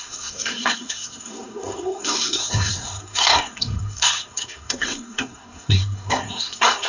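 Kitchen clatter: a few sharp knocks and clinks of utensils against cookware, the loudest about three and a half seconds in. Near the end, a wooden spatula scrapes and knocks in a non-stick frying pan as it is worked under a pancake.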